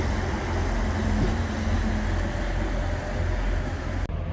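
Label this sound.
truck engine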